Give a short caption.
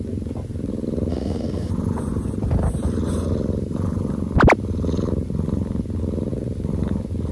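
Domestic cat purring steadily, a continuous low rumble.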